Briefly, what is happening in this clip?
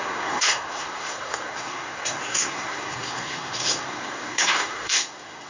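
Small metal items and tools clinking and knocking on a workbench as they are handled.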